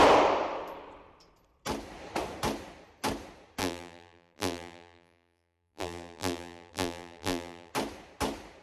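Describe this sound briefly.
Pistol shots in an indoor range. Two very loud single shots ring out with a long echoing decay.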